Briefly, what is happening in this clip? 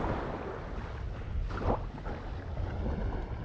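Ocean surf breaking on a sandy beach in slow swells, with wind on the microphone.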